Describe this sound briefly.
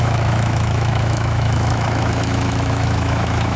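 Small aerobatic biplane's piston engine running steadily at low power on the ground, propeller turning, with a deep, even hum.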